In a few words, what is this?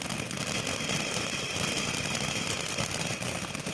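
firework fountain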